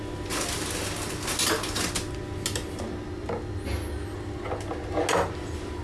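Steel pliers and other metal hand tools clinking and knocking together on a table as they are handled: a few light clicks, then a sharper clank about five seconds in.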